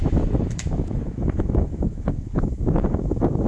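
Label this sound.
firework rocket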